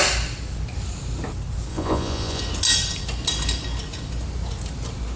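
Sharp clicks and small taps from air line fittings being pushed back onto a conveyor's pneumatic shock: one loud click just after the start, another about three seconds in, and a few fainter ticks, over a faint low hum.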